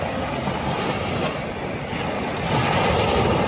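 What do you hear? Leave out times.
Small Gulf of Mexico waves breaking and washing up a sand beach.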